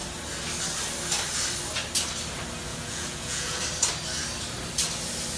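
Steady hum of running sawmill machinery, with three short sharp hisses.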